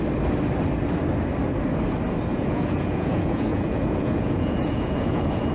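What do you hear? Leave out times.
New York City subway train running at speed, heard from inside the car: a steady, loud rumble and rattle of wheels on track.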